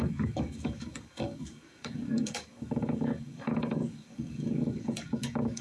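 Pliers gripping and working at the plastic mesh water-inlet filter seated in a Panasonic washing machine's hose inlet: a few sharp clicks and scrapes, with several short low pitched sounds in between.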